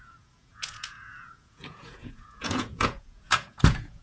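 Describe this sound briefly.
Scattered clicks, knocks and light rattles of a cassette deck's screws and sheet-metal case being handled as the deck is taken apart.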